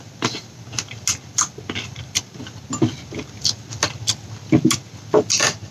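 A person chewing a seeded grape: irregular soft clicks and crunches, a few each second.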